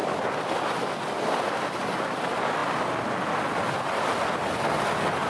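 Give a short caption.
Wind buffeting the microphone, a steady rushing noise with no engine note standing out.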